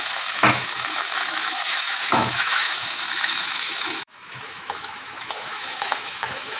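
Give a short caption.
Tamarind liquid sizzling steadily in a hot stainless steel pan, with a few sharp knocks of the steel slotted ladle against the pan.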